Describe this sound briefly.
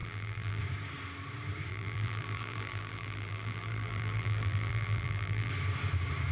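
Snowmobile engine running at speed along a trail.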